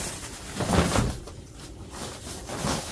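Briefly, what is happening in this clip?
Cotton bed sheet rustling as it is smoothed and tucked under a mattress, with a few dull knocks against the bed.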